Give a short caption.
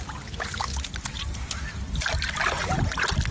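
Water sloshing and splashing in a muddy hole, with scattered sharp knocks and clicks.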